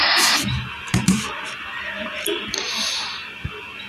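Two sharp clicks in quick succession on the laptop, advancing the slide presentation, over low room tone.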